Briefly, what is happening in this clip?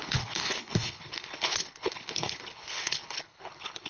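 Thin dry twigs snapped by hand and laid onto a small kindling fire: sharp cracks at irregular intervals, with rustling of the sticks between them.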